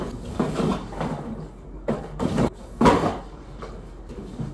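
Someone handling and packing belongings by hand: a run of rustling and short clunks and knocks from clothes, bags and the box, the loudest clunk about three seconds in.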